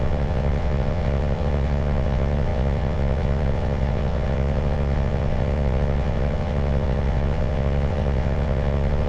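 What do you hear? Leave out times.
Kubota BX23S subcompact tractor's three-cylinder diesel engine idling steadily.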